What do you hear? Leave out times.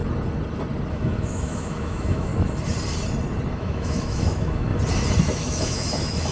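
Diesel-hauled passenger train.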